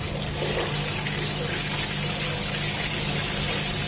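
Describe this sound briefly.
Water running steadily from a tap, filling a bath, with a low steady hum underneath.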